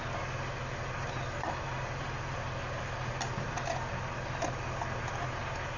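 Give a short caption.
A few scattered sharp clicks and taps as the casing of a refrigerator compressor's inverter module is handled and opened, over a faint steady low hum.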